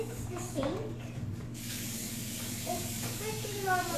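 Bathroom washbasin tap turned on a little under two seconds in, then water running steadily from the mixer tap into the sink with a constant hiss.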